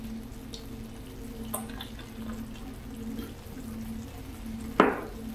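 Beer being poured, over a steady low hum, with one sharp clack about four and a half seconds in.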